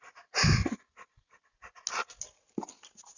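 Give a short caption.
A dog panting in short, irregular breaths right at the microphone.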